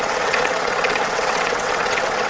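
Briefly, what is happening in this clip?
Super 8 film projector running.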